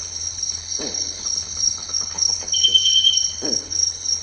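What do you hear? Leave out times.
Cicadas droning steadily with a fast pulsing.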